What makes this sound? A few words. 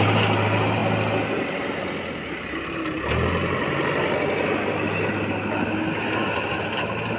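backhoe loader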